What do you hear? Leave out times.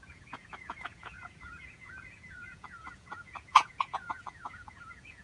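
Wild junglefowl clucking: a long run of quick, clipped clucks over a thin, higher, held call, with a few sharper louder clucks.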